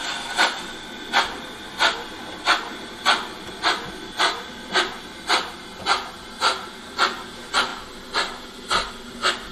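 Gauge 1 model of a Prussian T3 (class 89) steam tank locomotive running under its ESU LokSound 5 sound decoder, puffing out regular steam-exhaust chuffs, a little under two a second, with a steady hiss between them.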